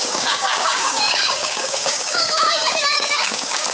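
Children's voices talking and calling in the background, high-pitched and coming and going; no hornet sound stands out.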